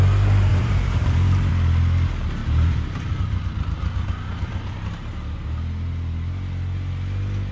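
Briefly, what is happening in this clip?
Polaris Ranger side-by-side utility vehicle running as it drives along a dirt trail.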